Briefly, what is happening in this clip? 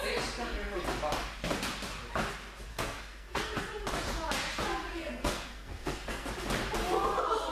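Boxing gloves smacking against focus mitts in a repeated one-two punching drill, many sharp hits echoing in a large hall, with voices talking underneath.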